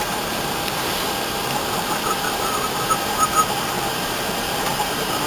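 Steady flight-deck noise of an Airbus A319 on approach: a constant rush of airflow and engine noise with a faint steady hum, and a few faint short tones about halfway through.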